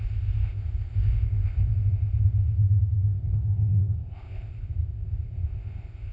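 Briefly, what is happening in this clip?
Jet ski engine running at speed with a steady note.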